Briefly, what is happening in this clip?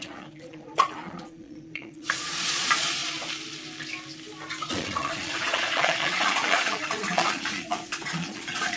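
Hot melted butter sizzling in grated-corn pamonha batter in an aluminium pan.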